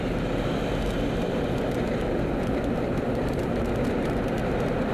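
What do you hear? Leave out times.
Steady road and engine noise heard inside a moving car's cabin.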